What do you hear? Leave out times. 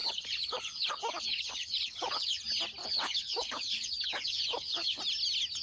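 A flock of chickens: many chicks peeping continuously in high, falling chirps that overlap, with hens clucking in short calls among them.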